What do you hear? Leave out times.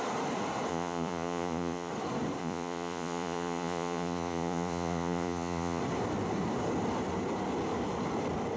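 San Francisco Muni Metro light rail vehicle running through a tunnel: a loud, steady rumble of steel wheels on rails.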